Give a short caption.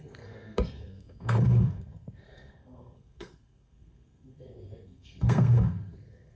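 Bread machine punching down the rising dough: a click.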